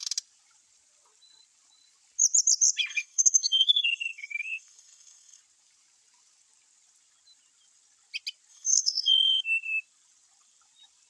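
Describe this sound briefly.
Brown-chested jungle flycatcher singing.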